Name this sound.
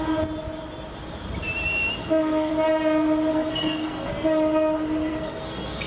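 train horn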